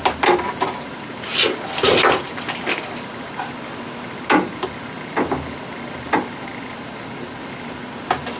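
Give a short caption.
Scattered clicks and light knocks from parts and tools being handled.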